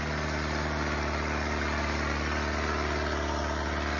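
Modified New Holland 5630 tractor's diesel engine running at a steady, even pitch while it pulls a tillage implement through dry, sandy soil.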